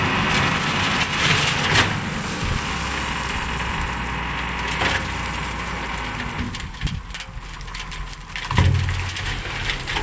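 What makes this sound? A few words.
dump truck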